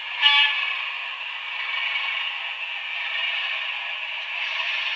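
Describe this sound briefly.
A Howes Class 37 sound file playing through the small speaker of a Bachmann OO-gauge Class 37 model: the English Electric diesel engine sound runs steadily under power, thin and without bass.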